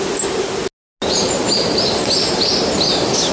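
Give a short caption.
Small songbirds calling.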